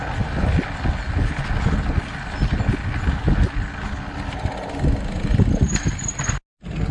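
Fat-tire mountain bike riding down a dirt singletrack: knobby tyres rolling over the trail, the bike knocking and rattling over bumps, and a low rumble of wind and jolts on the handlebar camera's microphone. The sound cuts out for a moment near the end.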